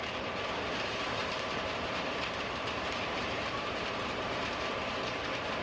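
Steady, unbroken drone of heavy machinery at a running asphalt production plant, with a faint hum in it.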